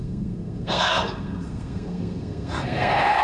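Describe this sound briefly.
A person's breathy gasps.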